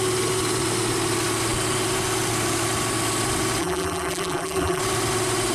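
Jeep Wrangler YJ engine idling steadily with its belt-driven onboard air compressor engaged, pumping up air pressure.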